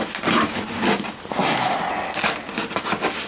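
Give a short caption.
Packing tape on a cardboard box being slit and ripped open with a folding knife: irregular scraping and tearing.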